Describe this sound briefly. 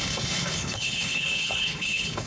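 Heavy meat cleaver chopping through rabbit meat and bone on a wooden chopping block, sharp chops at irregular intervals. Behind it runs steady traffic noise, and car horns honk several times.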